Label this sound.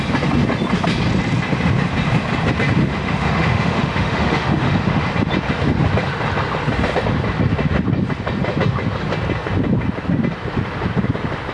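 diesel locomotive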